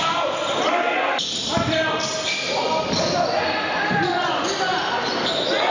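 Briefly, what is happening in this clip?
Live game sound in a basketball gym: a basketball bouncing on the hardwood court amid indistinct voices of players and spectators, echoing in the large hall.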